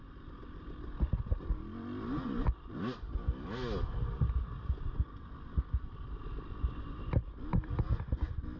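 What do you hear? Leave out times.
Off-road dirt bike engine revving up and down over and over while riding a rough trail, with frequent clatter and knocks from the bike over the terrain.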